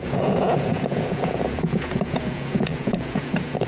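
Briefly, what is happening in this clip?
Small white wall pieces of a scale model house being handled and pressed into place: scattered light clicks and taps.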